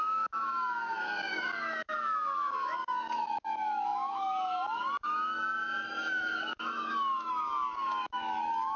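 Several police car sirens wailing at once, their slow rising and falling sweeps overlapping out of step. A steady low hum runs underneath, and the sound drops out for an instant every second or so.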